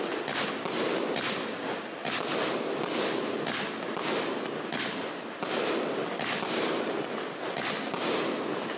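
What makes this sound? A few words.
firework cake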